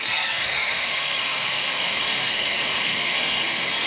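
Handheld hot-air blower running steadily: a smooth, even rushing of air that comes on just after the start. It is heating the edges of the phone's display to soften the screen adhesive.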